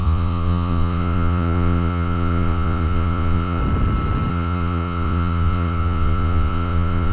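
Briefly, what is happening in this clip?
Brushless motor of a Mini Talon FPV plane (Sunnysky 1240kv driving an 8x6 propeller) whining in flight over a steady rush of wind noise.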